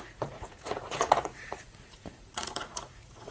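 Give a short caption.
Thick blank PBT keycaps being pushed down onto the stems of mechanical keyboard switches: a faint, irregular run of small plastic clicks and taps.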